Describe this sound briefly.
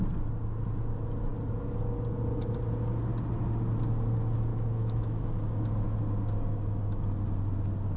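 Inside the cabin of a 2001 Mini One R50, its 1.6-litre four-cylinder petrol engine holds a steady low drone at highway speed under a constant wash of tyre and road noise.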